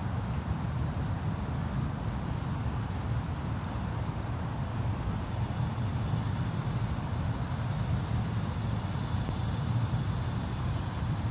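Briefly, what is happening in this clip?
A steady, high-pitched chorus of summer insects that does not let up, with a low rumble beneath it.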